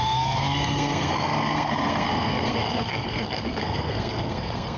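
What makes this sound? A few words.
RC plane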